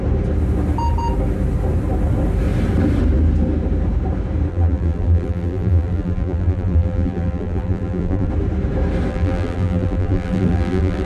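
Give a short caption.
Locomotive running along the line, heard from its cab: a steady low drone of the machinery together with wheel-on-rail rumble.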